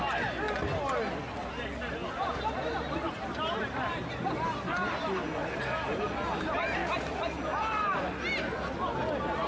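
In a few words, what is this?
crowd voices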